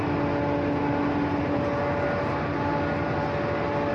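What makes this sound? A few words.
ship machinery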